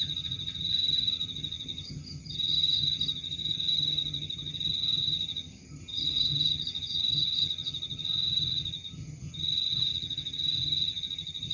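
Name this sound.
cricket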